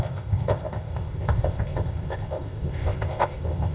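Pen writing on paper: a run of faint, short scratching strokes as words are written, over a steady low hum.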